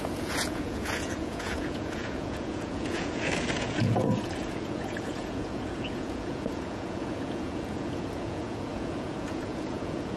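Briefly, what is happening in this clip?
Footsteps and scattered short clicks, knocks and clinks of camp chores, handling a metal pot and a plastic water jug, over a steady background hiss.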